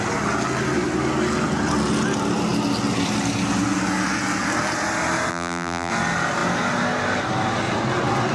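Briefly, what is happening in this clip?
A pack of Modified race cars running flat out on a paved oval, their engines gliding up and down in pitch through the corners.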